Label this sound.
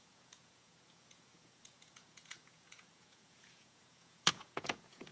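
lighter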